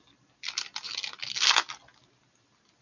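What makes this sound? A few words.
card pack wrapper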